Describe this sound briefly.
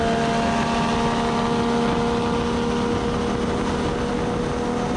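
Turbocharged three-cylinder side-by-side (UTV) engine running hard at high, nearly steady revs during a drag run, its pitch creeping slowly upward.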